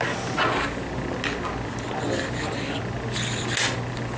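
Light clicks and clinks of a microscope objective and its small metal parts being handled on a table, with one sharper click near the end, over a faint steady hum.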